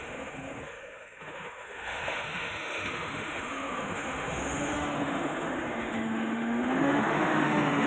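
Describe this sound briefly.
Diesel engine of a heavily loaded light truck labouring at low speed through deep mud, growing louder as the truck passes close by.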